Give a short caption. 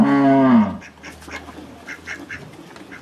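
Dairy cattle mooing in the shed.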